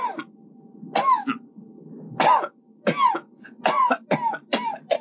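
A man coughing in repeated rough bursts, about a dozen, coming closer together in the second half; he is taken ill.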